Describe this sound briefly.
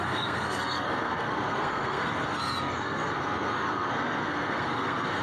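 A big flock of birds chirping and chattering together in a tree, a dense unbroken din, over the steady rumble of idling trucks.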